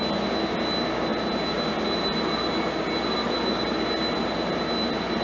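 Steady mechanical whirring with a constant high-pitched whine, from the industrial robot arm and the stepper-motor aiming turret of a camera-guided airsoft gun running.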